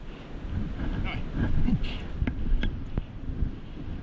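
Wind buffeting the microphone while snow is dug by hand from around a snowmobile's ski. A short grunt or voice sound comes about two seconds in, followed by a few sharp snaps or knocks.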